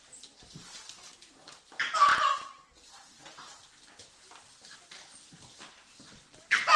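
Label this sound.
baby laugh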